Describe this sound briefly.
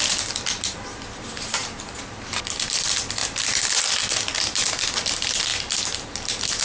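Plastic wrapping crinkling and paper towel rubbing against wood as wooden spoons are unwrapped and wiped down.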